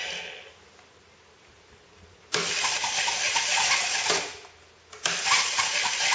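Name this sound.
RC plane motor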